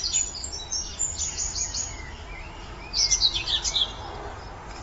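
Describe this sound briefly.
Small birds singing faintly, with chirps and a few rapid high trills, over a quiet room background.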